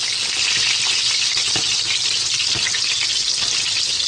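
Breaded schnitzel shallow-frying in a pan of hot oil: a steady sizzle with fine crackling. A few faint clicks of a spoon against the pan as hot oil is spooned over the top of the cutlet.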